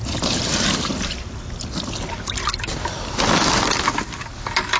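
Water poured and splashed over a landed carp, in uneven swells, with a few sharp handling clicks near the end.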